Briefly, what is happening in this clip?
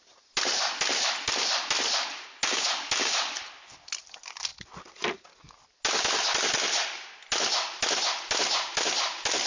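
Pistol shots from a CZ Tactical Sport fired in fast strings, six bursts of several rapid shots each, with short breaks between them while the shooter moves and shifts to new targets. Each shot is a sharp crack, and every burst trails off in echo.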